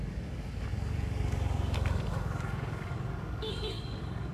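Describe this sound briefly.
Road traffic.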